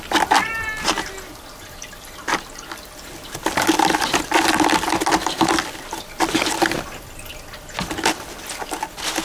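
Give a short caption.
A red tabby-and-white domestic cat grooming itself, its tongue making soft wet licking clicks in two runs.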